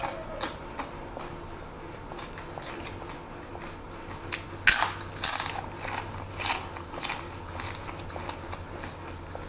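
Close-up biting and chewing: a few light crisp bites of a cucumber slice at the start, then a run of loud crunches about four and a half seconds in as a crisp fried cracker is bitten and chewed.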